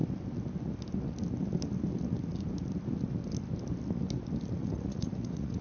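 Small wood campfire burning: a steady low rush of flame with frequent sharp, irregular crackles and pops from the burning sticks.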